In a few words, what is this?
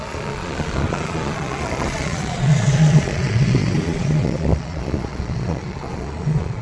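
vehicle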